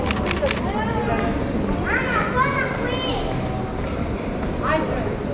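Street sounds in a narrow stone lane: passers-by's voices, with a child's high voice in the middle. Also a few quick clicks about half a second in, from the Fujifilm X-T30's shutter.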